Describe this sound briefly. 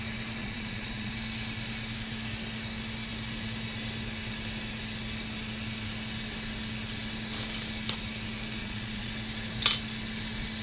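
Glassblowing bench torch hissing steadily over a constant low hum.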